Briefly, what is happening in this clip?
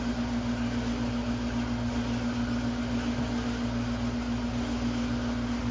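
A steady mechanical hum with one strong low tone, unchanging.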